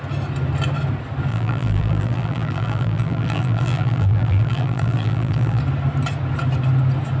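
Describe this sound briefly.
Scattered light clicks and taps of hands handling a desk lamp's plastic base and its wiring.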